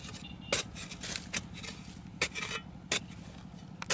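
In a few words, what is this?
knife digging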